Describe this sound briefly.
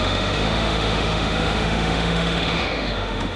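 TAFE tractor's diesel engine working hard under load as it hauls a heaped soil trailer out of a muddy rut.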